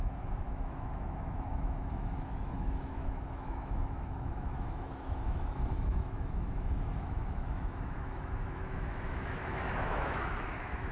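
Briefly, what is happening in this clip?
Distant Boeing 747 freighter's jet engines running as it lines up on the runway.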